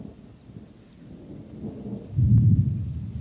Summer storm arriving bringing some cooler weather